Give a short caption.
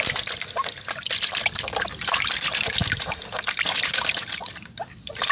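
A zebra dove being bathed by hand in a basin of water: small splashes and drips.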